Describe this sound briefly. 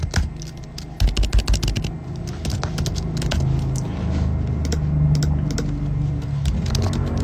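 Typing on a computer keyboard.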